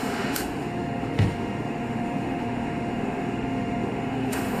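Portable oxygen concentrator (Respironics EverGo) running with a steady hum from its compressor. A single knock about one and a half seconds in.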